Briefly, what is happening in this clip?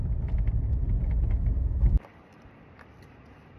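Road noise inside a moving car.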